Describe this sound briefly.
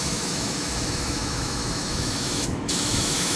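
Compressed-air spray gun hissing steadily as it sprays primer, breaking off briefly a few times.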